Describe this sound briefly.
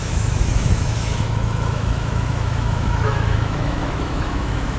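Steady city road traffic, cars and motorbikes, heard from a moving bicycle, with a low rumble of wind on the microphone.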